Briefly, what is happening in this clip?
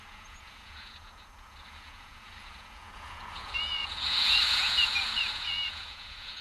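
Airflow rushing over the microphone of a paraglider in flight, with a flight variometer's short pitched beeps sounding in bursts.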